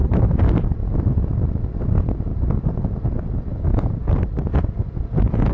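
Wind buffeting the microphone of a car driving along a road, gusting irregularly over a steady low rumble from the road and the car.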